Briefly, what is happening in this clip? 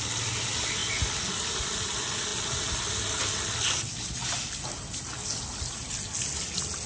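Running water spraying and splashing steadily onto queen conch meat and a plastic cutting board as the meat is rinsed by hand.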